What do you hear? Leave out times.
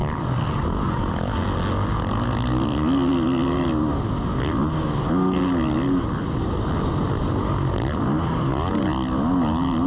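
Motocross dirt bike's engine, ridden hard on the track: revs climbing and dropping back over and over as the rider accelerates, shifts and brakes.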